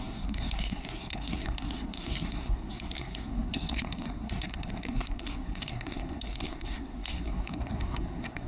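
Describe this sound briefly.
Light scraping, tapping and clicking as a hand works against a wooden nest box and a dead tree trunk, over a low wind rumble on the microphone.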